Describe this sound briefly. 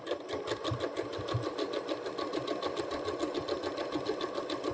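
Electric sewing machine stitching through an elastic waistband casing, with the needle going up and down in a rapid, even rhythm. It starts a little slower and quieter.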